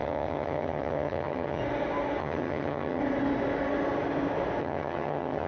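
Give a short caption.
Singapore MRT Circle Line train running between stations, heard from inside the passenger car.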